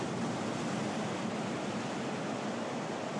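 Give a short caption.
Ocean surf breaking on a sandy beach.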